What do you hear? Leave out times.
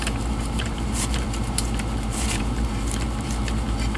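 Hand-turned thread tap cutting threads into a metal oven door handle: irregular small clicks and scrapes as the tap bites and turns, over a steady low hum.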